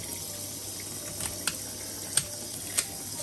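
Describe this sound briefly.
A kitchen tap runs steadily into a stainless-steel sink. Over it come a handful of sharp snips from kitchen scissors cutting the fins off a rockfish.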